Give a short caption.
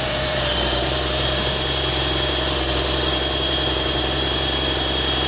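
Fendt 930 Vario tractor's six-cylinder diesel engine running steadily.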